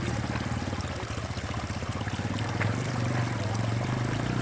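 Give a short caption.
Water trickling over rocks, with a small motorcycle engine running steadily underneath.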